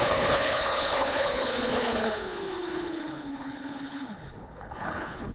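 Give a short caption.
Blackout Mini H quadcopter's electric motors and propellers whining steadily at flight throttle.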